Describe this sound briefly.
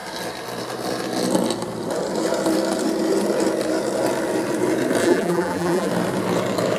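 HO-scale Tenshodo DF50 model diesel locomotive and its mixed train running on the layout track: a small motor's whir with the rattle and clicking of wheels on rail.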